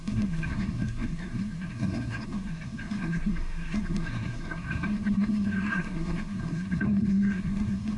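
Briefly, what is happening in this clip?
Water lapping and splashing against a sailboat's hull under sail.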